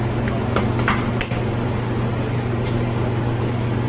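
Steady hum of a kitchen ventilation fan, with a few short sharp clicks about a second in.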